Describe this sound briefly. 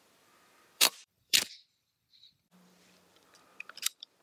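Brocock Bantam Sniper HR pre-charged air rifle being fired from the bench: a run of sharp mechanical clicks as the action is worked.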